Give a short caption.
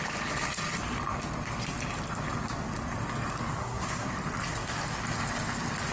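Butter and an egg frying in a ceramic frying pan: a steady sizzle with occasional clicks and scrapes from a silicone spatula.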